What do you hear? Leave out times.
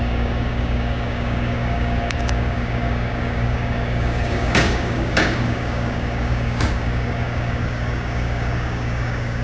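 Steady hum of a powered-on Haas EC-630 horizontal machining center standing idle, with a few sharp clicks and knocks.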